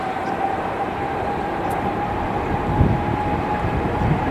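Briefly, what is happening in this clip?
Jet airliner on landing approach: a steady rushing roar with a high engine whine that glides slowly upward in pitch.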